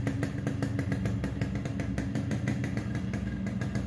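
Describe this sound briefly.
2001 Yamaha RXS 115's single-cylinder two-stroke engine idling steadily, with an even, rapid firing beat from the exhaust.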